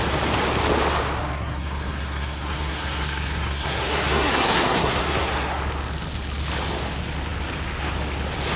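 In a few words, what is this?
waves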